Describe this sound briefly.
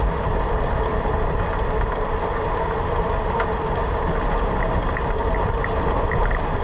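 A bicycle rolling along at speed on asphalt, heard from the handlebars: wind rushing over the microphone and tyre noise.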